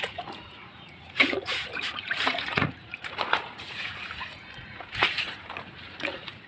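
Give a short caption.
Water splashing onto garden plants and soil during watering, in irregular bursts.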